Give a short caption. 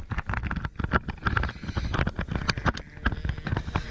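Wind buffeting the camera microphone over the low rumble of a dive boat under way.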